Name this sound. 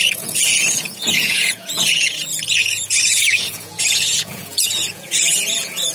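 budgerigar chick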